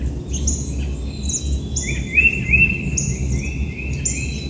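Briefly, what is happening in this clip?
Songbirds singing in woodland at dawn.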